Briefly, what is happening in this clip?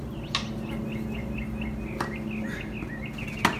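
Songbirds chirping.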